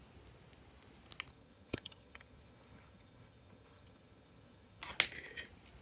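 Lipstick tube being handled and opened: a few light clicks, then a louder cluster of clicks and rattles about five seconds in.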